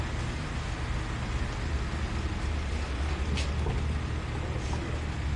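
Steady low hum of a Mitsubishi Triton pickup's engine idling, heard beside its open door, with a sharp click about three and a half seconds in.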